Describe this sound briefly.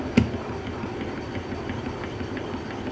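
A steel blade being honed on a wet waterstone.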